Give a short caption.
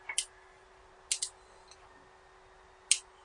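Small magnetic balls clicking sharply as they snap together one at a time: a few scattered clicks.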